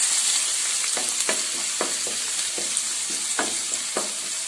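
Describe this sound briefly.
Chopped shallots and curry leaves sizzling in hot oil in a non-stick pan as they fry to brown. A wooden spatula stirs them, scraping and tapping the pan in many short, irregular clicks over the steady sizzle.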